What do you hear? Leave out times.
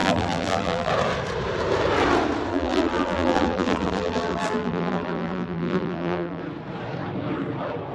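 Fighter jet engine noise as a single jet flies past and climbs away.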